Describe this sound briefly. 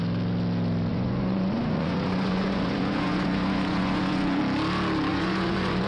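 Pickup truck's engine revving hard while ploughing through deep mud, very loud and close.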